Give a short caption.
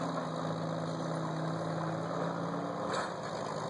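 Diesel engine of a small Northwest cable-operated backhoe running steadily, its pitch dipping and rising repeatedly as the machine works. A few faint knocks are heard.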